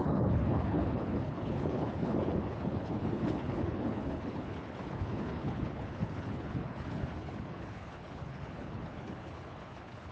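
A sudden deep boom that rolls on as a rumble and slowly dies away over about ten seconds.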